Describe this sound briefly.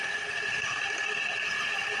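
Wood lathe running freely with no cutting, a turned wooden spindle spinning between centres; a steady machine whine that does not change.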